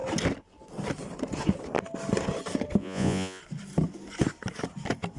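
Cardboard-backed plastic blister packs being handled and slid out of a corrugated cardboard case: irregular rustling, scraping and clicking of card and plastic packaging.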